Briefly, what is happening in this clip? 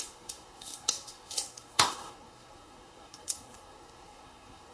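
Snow crab shells being cracked and snapped apart by hand: sharp, crisp cracks at irregular intervals.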